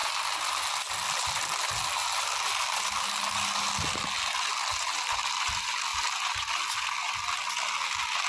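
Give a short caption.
Small battery-powered DC motor in a homemade toy cart, switched on and driving its wheels over rough concrete: a steady whirring hiss with a faint low hum.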